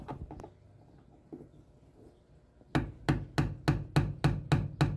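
A few faint clicks, then about three seconds in a steady run of quick hammer taps, about four a second, on the end of a screwdriver held against the car's metal pillar, driving its tip in to open up a small screw hole.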